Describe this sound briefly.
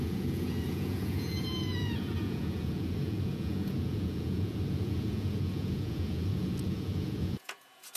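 Steady loud whir of a laser cutter and its air extraction running.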